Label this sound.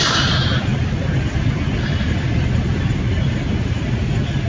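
breathing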